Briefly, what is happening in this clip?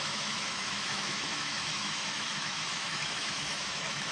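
Model railway steam locomotive and coaches running along the track.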